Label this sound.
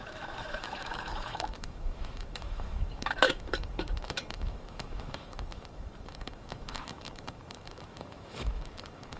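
pouring water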